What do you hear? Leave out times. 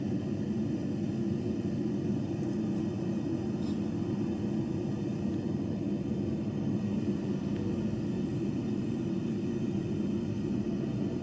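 Steady, even roar of a metal-melting furnace running at full fire.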